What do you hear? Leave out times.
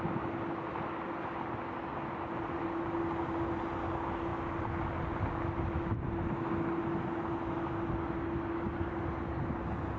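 Jet engines of a Boeing 787 Dreamliner at taxi power: a steady rush with a steady low hum on top.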